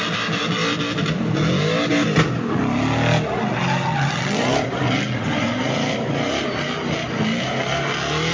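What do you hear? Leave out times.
BMW E36 Compact drift car's engine revving hard, its pitch rising and falling over and over as it drifts, with tyre and spray noise from the wet tarmac. Sharp exhaust backfire pops break through.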